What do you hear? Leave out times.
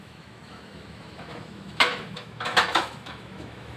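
Hammer blows on a bent Honda CD70 motorcycle frame, beating it straight. A few scattered strikes come first.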